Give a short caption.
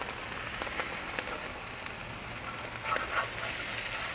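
American Wagyu burger patties sizzling steadily on a charcoal grill's grate over direct heat as they get their first flip, with a few light clicks of the spatula on the grate.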